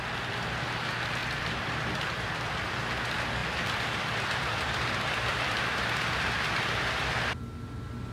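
HO scale freight cars rolling past on sectional track: a steady rushing rattle of metal wheels on rail, growing a little louder, that cuts off abruptly near the end, leaving a quieter hum.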